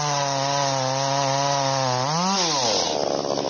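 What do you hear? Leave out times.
Ryobi 50cc two-stroke petrol chainsaw cutting through a red gum log under the saw's own weight, its engine running steady and loaded in the cut.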